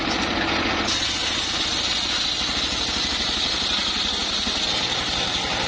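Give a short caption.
Homemade circular-saw sawmill driven by a single-cylinder diesel engine, the engine running steadily throughout.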